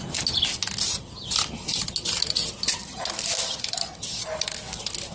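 Aerosol can of clear coat being used on a painted brake caliper: a string of short, irregular hisses and clicks.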